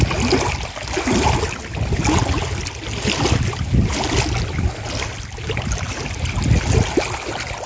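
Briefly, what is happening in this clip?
Choppy water lapping and splashing on a reservoir, an uneven wash.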